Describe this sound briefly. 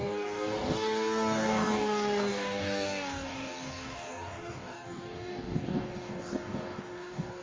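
Saito 82 four-stroke glow engine and 13x6 propeller of a radio-controlled Super Decathlon model plane running in flight.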